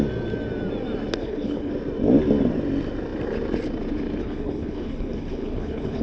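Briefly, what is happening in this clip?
Enduro dirt bike engine running at low speed, heard from the rider's own helmet.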